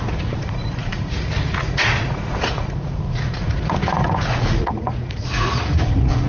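Handling noise as a three-bladed carbon-fibre propeller is fitted to the aircraft engine's hub: scattered knocks and taps, one sharp one about two seconds in and a cluster around four to five seconds in, over a steady low hum.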